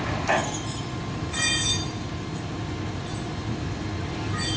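Flatbed tow truck running steadily with a low rumble. A short burst of noise comes about half a second in, and brief high-pitched metallic squeals come about one and a half seconds in and again near the end.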